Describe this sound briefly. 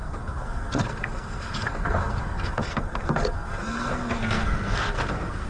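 Wind rumbling on the microphone of a camera riding on a radio-controlled model sailboat's deck, with water splashing and knocking against the hull in several sharp knocks.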